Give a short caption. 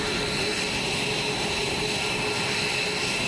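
F-22 Raptor's twin Pratt & Whitney F119 turbofan engines running steadily on the ground: an even rushing noise with a steady high turbine whine over it.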